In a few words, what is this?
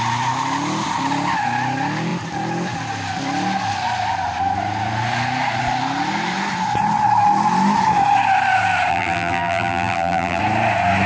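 car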